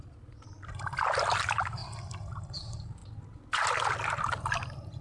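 Water trickling and splashing in two short bursts as a gill net is worked in shallow water, over a steady low rumble.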